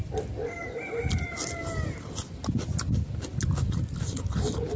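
A person chewing and smacking while eating rice and pork liver curry by hand, making scattered wet clicks. About a second in, a chicken calls once in the background for about a second.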